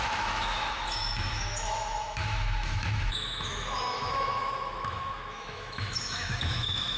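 Pickup basketball game on a hardwood gym floor: sneakers squeak in many short high chirps as players cut and run, with the thud of the ball bouncing a few times.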